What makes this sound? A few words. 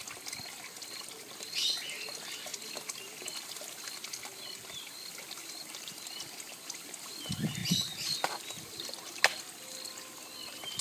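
bird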